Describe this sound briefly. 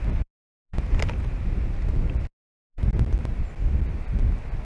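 Low rumbling wind and handling noise on the microphone, with scattered clicks and knocks.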